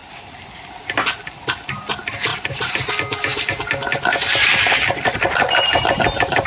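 Victorian toy vertical steam engine starting up: about half a second in, a few separate clicks of its strokes, then beats that come quicker and quicker into a fast, even clatter as the engine gathers speed.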